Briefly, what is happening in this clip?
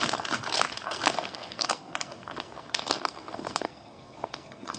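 Crinkling and crackling from slime-kit materials being handled by hand.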